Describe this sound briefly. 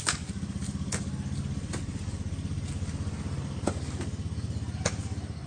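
An engine running steadily.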